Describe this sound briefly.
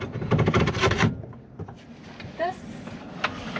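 A wooden table top and its aluminium pedestal table mount being handled and fitted together. First a few light clicks.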